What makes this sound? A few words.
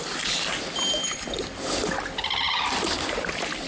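animal calls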